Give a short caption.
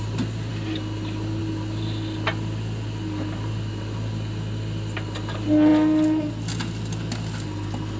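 Swaraj 744 FE tractor's diesel engine running steadily while hitched to a trolley loaded with soil.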